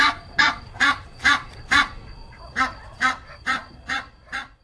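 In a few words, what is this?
cat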